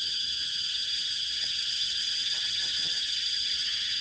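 Steady, high-pitched drone of an insect chorus, unchanging throughout, with a few faint soft ticks.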